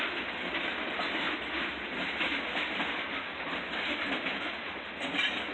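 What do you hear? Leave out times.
Freight cars of a Norfolk Southern freight train rolling past close by: a loud, steady rumble and rattle of steel wheels on the rails.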